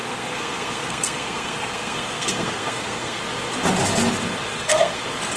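Steady airflow hiss from a hot air rework station's blower. From about three and a half seconds in it is broken by a few short handling noises and murmurs.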